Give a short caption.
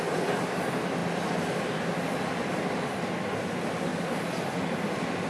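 Toronto subway train running at speed between stations, heard from inside the car: a steady, even rumble of wheels on rail and running gear, with a steady hum underneath.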